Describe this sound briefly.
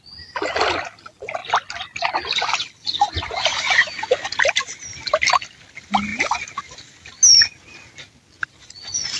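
Water splashing and sloshing in irregular bursts as a bamboo-framed hand net is pushed and lifted through shallow, weedy water.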